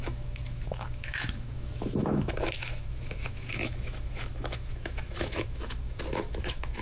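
Tearaway embroidery stabilizer being torn and picked off stitched fabric: a run of irregular small crackles and rips.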